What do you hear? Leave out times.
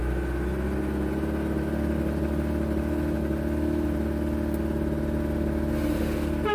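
Hino Dutro dump truck's diesel engine running under way, heard from inside the cab.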